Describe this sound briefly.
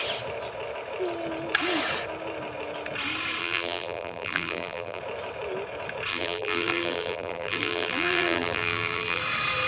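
Huina 1593 radio-controlled toy excavator's electric motors and gearboxes whirring as the boom, arm and bucket move. The whine rises and falls in short strokes as each movement starts and stops.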